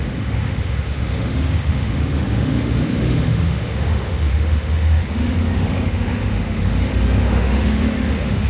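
City road traffic: cars and other vehicles passing with a steady low rumble of engines and tyres, swelling a little as vehicles go by in the second half.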